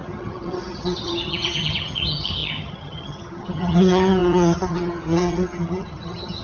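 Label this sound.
insect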